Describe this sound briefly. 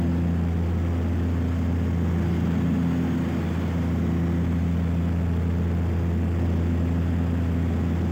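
Cabin noise of a propeller airliner in flight: a loud, steady drone of the engines and propellers, a low hum with several steady tones above it.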